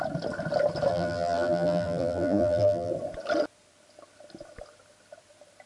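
Air bubbles rushing out as a breath-holder exhales underwater, heard through an underwater camera: a loud bubbling rush that lasts about three and a half seconds and cuts off suddenly, followed by a few faint pops.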